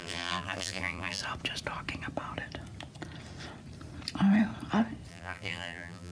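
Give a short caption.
Gum chewing close to the microphone: a run of small wet mouth clicks and smacks.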